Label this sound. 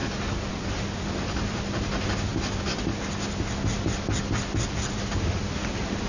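pencil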